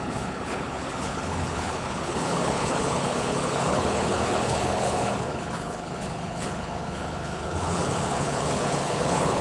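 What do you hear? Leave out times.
Richpeace automatic sewing machines running in a steady factory din.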